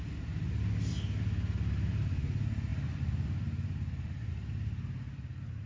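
A motor engine running with a low, pulsing drone that swells about a second in and eases off near the end. A brief high chirp sounds about a second in.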